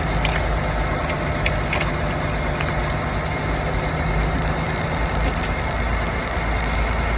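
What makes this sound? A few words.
truck engine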